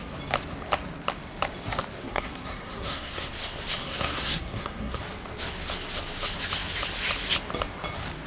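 Hands rubbing oil into flour in a glass mixing bowl, working it into crumbs for yakgwa dough: a dry, sandy rustle as the mixture is rubbed between the palms, with irregular clicks and taps of fingers against the glass.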